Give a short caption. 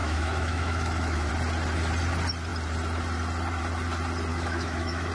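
Bulldozer's heavy diesel engine running steadily as it works, with a strong low drone; its level drops a little a few times.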